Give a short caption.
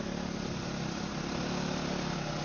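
Off-road motorcycle engine running at low, varying speed as the bike rides along a rough track, with a few sharp clicks.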